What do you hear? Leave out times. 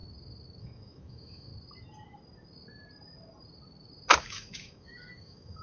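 A steady chorus of insects trilling in two high, pulsing pitches, with scattered short bird chirps.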